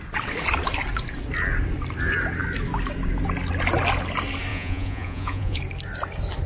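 Shallow water splashing and dripping as a fishing line and net trap are worked through it by hand: a run of small, irregular splashes and drips.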